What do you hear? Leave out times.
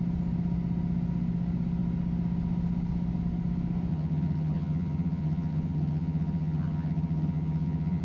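Underfloor diesel engine of a Class 156 Super Sprinter train (a Cummins NT855) droning at a steady speed while the unit runs along, with the rumble of the wheels on the track, heard from inside the passenger saloon.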